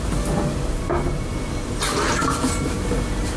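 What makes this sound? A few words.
pouring liquid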